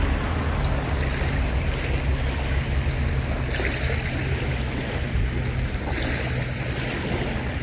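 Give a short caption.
Wind buffeting the microphone.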